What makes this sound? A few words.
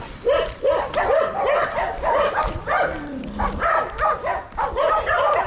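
dog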